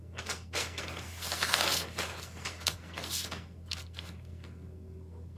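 Soft rustling and brushing of hands moving over kraft paper on a craft table: a handful of short scrapes and swishes, the longest about one and a half seconds in, over a steady low hum.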